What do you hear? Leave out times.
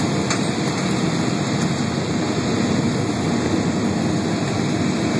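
Steady jet airliner cabin noise heard from a window seat, the even rush of engines and airflow during the descent on final approach to landing.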